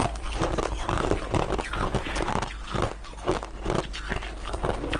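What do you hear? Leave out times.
Crushed ice being bitten and chewed close to the microphone: a dense, continuous run of sharp, irregular crunches.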